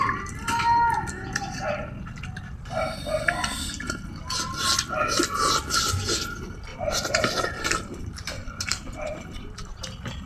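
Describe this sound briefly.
Close mouth sounds of several people eating rice and beef curry by hand: chewing with frequent wet smacks and clicks.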